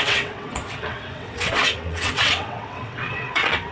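A hand gathering and turning chopped purslane (ghol) leaves and stems in a steel plate makes a handful of short rustling, scraping sweeps of wet greens against the metal.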